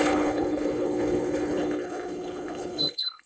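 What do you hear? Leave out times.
Brim 19-bar espresso machine's pump running with a steady hum as a shot pulls while the single-shot volume is being programmed.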